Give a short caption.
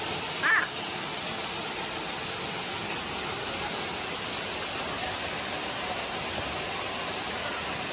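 Steady rushing hiss in the cave.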